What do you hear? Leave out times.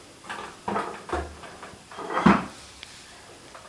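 Irregular handling noises.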